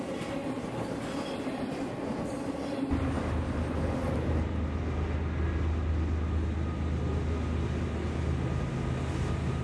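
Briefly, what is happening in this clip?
A BNSF intermodal freight train rolling past at close range, its wheels and cars making a loud, steady rush.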